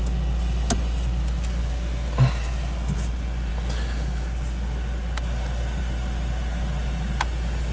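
Car engine idling steadily, heard from inside the cabin, with a few short sharp clicks: one about a second in, one near two and a half seconds and one near the end.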